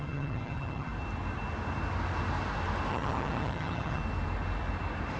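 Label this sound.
vehicle noise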